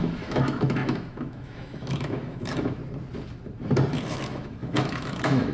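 Hard plastic bumper trim being worked into place by hand and with a small screwdriver: irregular plastic clicks and scrapes, with several sharper clicks spaced about a second apart.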